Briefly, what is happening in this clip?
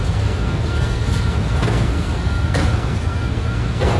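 Freight train of autorack cars rolling past.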